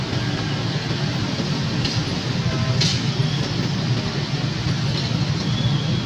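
Engines of a stream of motor scooters and small motorcycles riding slowly over a railway level crossing, a steady traffic din, with a brief sharp noise about two and a half seconds in.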